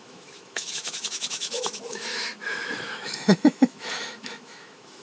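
Close rubbing or scratching right at the microphone, a rapid scratchy rubbing lasting about two seconds. Just after the middle come three short, low vocal sounds.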